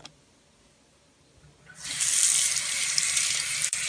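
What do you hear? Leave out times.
Bathroom sink faucet running into the basin while hands are washed under the stream.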